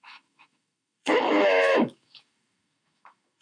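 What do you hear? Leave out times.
Dallas police radio Dictabelt recording played back at half speed.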